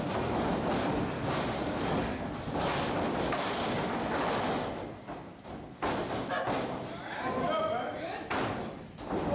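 Thuds of wrestlers' bodies hitting the canvas of a wrestling ring, mixed with shouting voices. A sharp thud comes about five and a half seconds in, followed by loud voices.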